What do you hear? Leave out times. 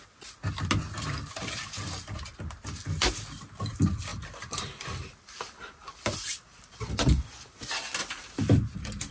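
Wood fire crackling in a brick stove's firebox.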